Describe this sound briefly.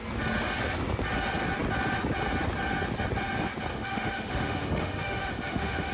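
Truck air horns blowing in a series of blasts over engine and road noise.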